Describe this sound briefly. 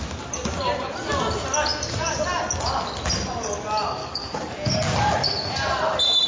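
Basketball dribbled on a hardwood gym floor during play, among players' shouts and the echo of a large hall.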